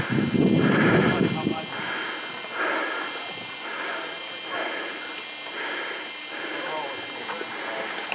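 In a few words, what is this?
footsteps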